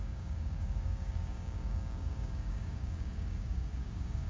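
Steady low rumble with a faint electrical hum and hiss: background noise of a hall's sound system and ventilation, with no distinct events.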